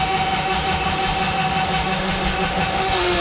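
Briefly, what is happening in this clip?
Small solar-powered twin-head diaphragm sprayer pump running with a steady, slightly pulsing electric hum.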